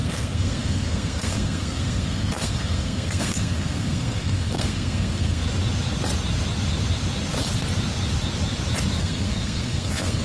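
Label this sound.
knocks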